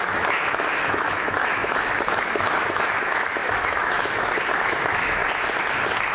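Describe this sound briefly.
Audience applauding. After a brief hush.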